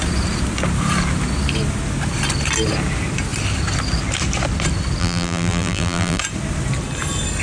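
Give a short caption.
A cleaver scraping scales off a large fish and striking a wooden chopping block: scattered sharp knocks with scraping between them, a few of them much louder chops.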